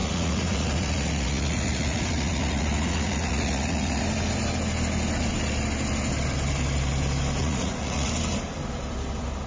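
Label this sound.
bulldozer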